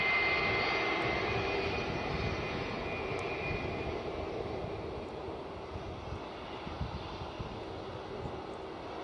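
Boeing 757-200 jet airliner rolling out on the runway after landing, its Rolls-Royce RB211 engines running with a high whine that is loudest at the start and fades after about four seconds. The whole sound then dies away steadily.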